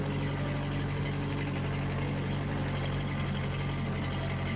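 Vehicle engine running steadily at an even pitch, with a constant low hum.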